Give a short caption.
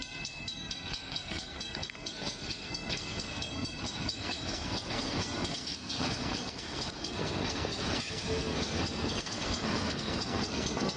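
Freight train of boxcars rolling past close by.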